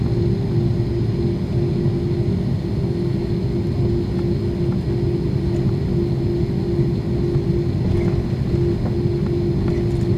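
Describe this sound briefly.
Airbus A330-300's General Electric turbofan engines heard from inside the cabin behind the wing, running steadily while the airliner taxis: a constant low rumble with a steady hum over it.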